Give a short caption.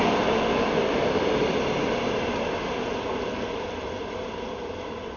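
An NS Mat '64 'Plan T' electric multiple unit pulls away from a station.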